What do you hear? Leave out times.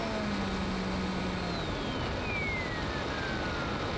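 Model FPV plane's motor and propeller running at steady throttle with an even whine over a constant rush of air.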